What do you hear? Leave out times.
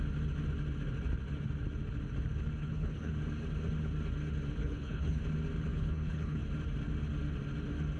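A drag-racing vehicle's engine running steadily at low revs, an even low rumble with no revving, while the vehicle creeps slowly up the strip toward the starting lights.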